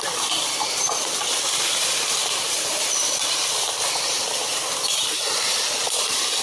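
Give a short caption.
Leaves and twigs crackling and rustling as branches are moved: scattered sharp clicks over a steady high hiss, with two very short, faint high chirps.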